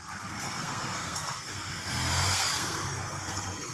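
Street traffic: a car's engine and tyres rumbling, swelling to its loudest about two seconds in as a vehicle passes close by.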